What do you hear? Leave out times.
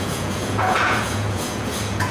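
Steel slotted skimmer scraping and clinking against a large steel pan as meat is scooped out of simmering broth.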